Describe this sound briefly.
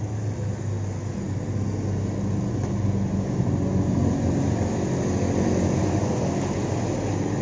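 An engine or motor running steadily and growing gradually louder.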